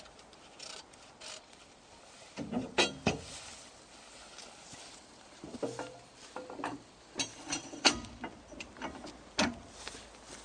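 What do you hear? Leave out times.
Metal handling noises on a small narrow-gauge diesel locomotive being readied for a hand-crank start.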